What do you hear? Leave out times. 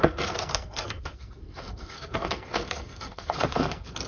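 Irregular small plastic clicks, taps and rattles as a brush roll is worked back into its slots in the plastic base of a Hoover vacuum and pressed into place.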